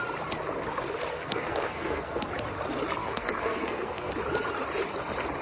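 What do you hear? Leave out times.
Water in a lazy river sloshing steadily around the legs of people wading through it, with small splashes.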